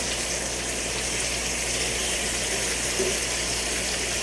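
Bacon frying on a grill: a steady sizzle.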